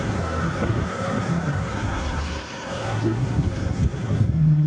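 A 1979 GMC Cobra Jet jet boat's inboard engine running under way, with its jet drive and wake water rushing. The steady engine note fades about three seconds in, and a lower tone comes up near the end.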